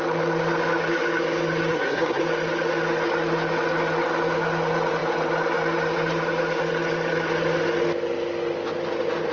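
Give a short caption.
210-type flat-die feed pellet mill, driven by a three-phase 7.5 kW electric motor, running steadily under load with a constant hum as it presses straw-and-corn mash into pellets.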